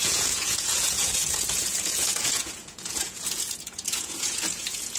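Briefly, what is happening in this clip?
Aluminium foil and plastic bubble wrap crinkling and rustling as hands unwrap a package, with many small crackles.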